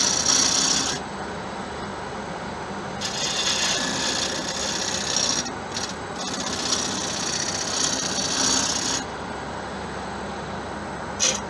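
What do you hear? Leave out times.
Bowl gouge cutting the outside of a spinning acacia bowl blank on a Laguna 1836 lathe running at about 950 rpm.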